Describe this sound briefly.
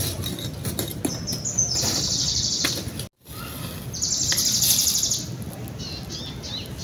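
Lumps of wood charcoal clinking and scraping against each other and the metal charcoal stove as they are handled, with the crackle of a plastic bag used to light the charcoal. The clicks come unevenly.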